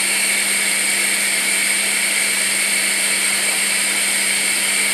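A gas burner flame hissing steadily, with no change in level.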